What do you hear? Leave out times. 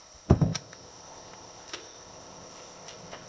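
Crickets chirring in a steady high drone.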